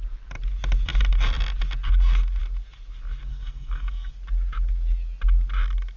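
Wind and handling noise on a camera being carried on foot: an uneven low buffeting rumble with frequent short rustles and scrapes. It quietens somewhat about two and a half seconds in.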